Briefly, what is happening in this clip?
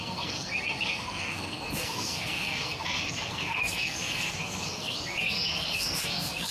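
Forest birds chirping and calling in many short, quick notes.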